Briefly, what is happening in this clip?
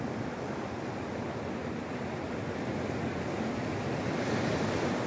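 Sea waves breaking and washing up a pebble beach.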